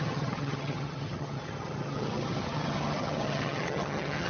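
A motor engine running, a low steady drone that swells to a peak about three and a half seconds in and then fades.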